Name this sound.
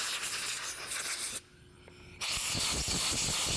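air spray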